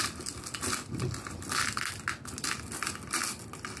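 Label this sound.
plastic bag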